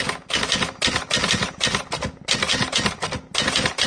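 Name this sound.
typewriter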